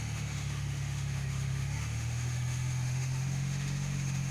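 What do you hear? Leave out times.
A vehicle engine running steadily at an even low pitch.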